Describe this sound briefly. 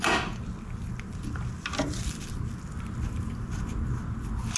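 Metal hand tools clicking and clinking on a motorcycle's chain adjuster as an open-end wrench and hex key work the adjuster lock nuts loose. The clicks are scattered and sharp.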